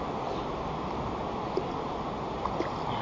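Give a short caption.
Steady rush of river current flowing close to the microphone.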